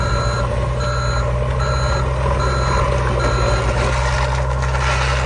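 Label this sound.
toy backhoe loader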